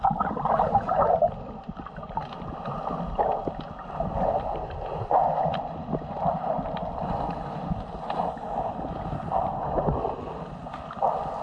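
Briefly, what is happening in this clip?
Muffled underwater sound picked up by an action camera in a waterproof housing: uneven gurgling and sloshing of water, with an occasional sharp knock.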